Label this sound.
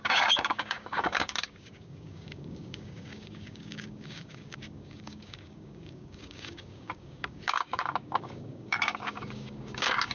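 metal clinking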